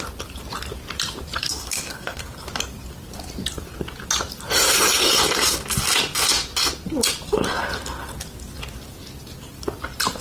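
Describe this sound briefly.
Close-miked chewing and mouth sounds of eating boiled snow crab meat, broken by sharp snaps and cracks as the crab leg shells are broken apart by hand.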